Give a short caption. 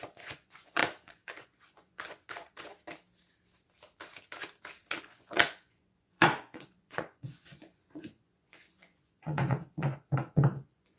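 A deck of oracle cards shuffled by hand.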